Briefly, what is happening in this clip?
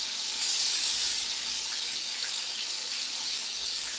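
Bombay duck fish deep-frying in hot oil in a kadai: a steady sizzle with a bright hiss.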